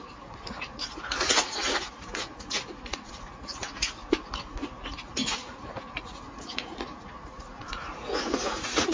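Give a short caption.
Close-miked eating of large shrimp: wet mouth clicks and smacks while sucking and chewing the shrimp meat.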